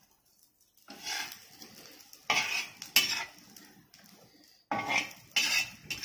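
Metal flat spatula scraping and tapping on a dosa tawa while folding an egg kalakki, a run of about six short scrapes that starts about a second in.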